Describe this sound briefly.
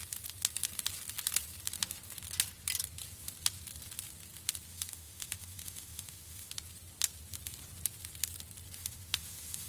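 Coiled sausage sizzling on a grill grate over glowing charcoal, with scattered sharp crackles and pops, over a low steady hum.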